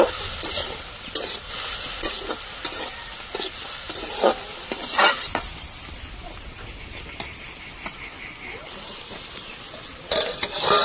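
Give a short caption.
Food sizzling as it fries in an aluminium wok over a wood fire.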